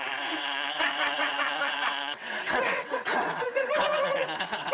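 A young man laughing. For about the first two seconds it is one long even-pitched note, then it breaks into ordinary choppy laughter.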